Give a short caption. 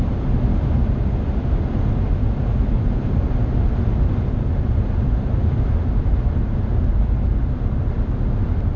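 Steady low in-cabin drone of a BMW 330i E90 with its 3.0-litre N52 straight-six cruising fast on the autobahn, a mix of engine, tyre and wind noise with no change in pitch.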